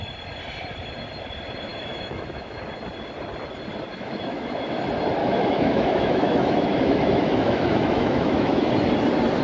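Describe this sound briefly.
ET2M electric multiple unit running into a station platform.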